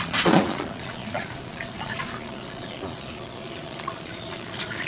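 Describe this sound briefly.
Hands washing pig ears in a large aluminium basin of water: irregular splashing and dripping as the ears are rubbed and lifted out.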